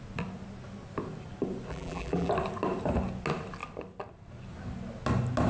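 Steel spoon clinking lightly against a beaker while stirring yeast powder into sugar water: a series of short, irregular clicks.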